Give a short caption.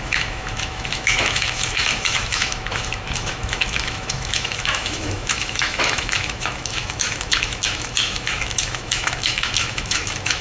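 Silicone spatula mixing egg yolk into creamed butter in a glass bowl: faint, irregular scrapes and soft clicks of the spatula against the glass, with wet squishing of the batter.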